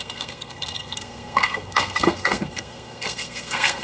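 Plastic instrument enclosure being handled and shifted on a bench: a few light knocks and clicks in the middle, the sharpest about two seconds in, with a faint rustle near the end.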